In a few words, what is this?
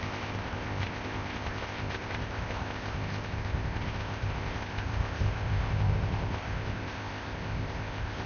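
rain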